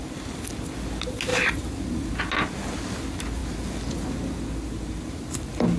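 Hard plastic lip balm cases clicking and tapping as they are handled and pried open: scattered sharp clicks, a small cluster about one and two seconds in, and the loudest knock about five seconds in.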